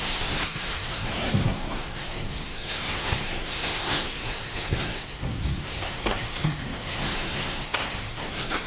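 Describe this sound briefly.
Plastic shipping bag crinkling and rustling as a carpeted storage panel is pulled out of it.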